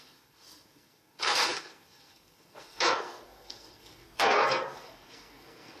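Metal baking trays clattering as they are handled: three loud knocks about a second and a half apart, each dying away within half a second.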